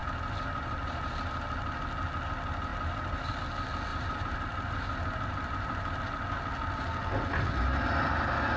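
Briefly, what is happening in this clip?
Vehicle engine idling steadily.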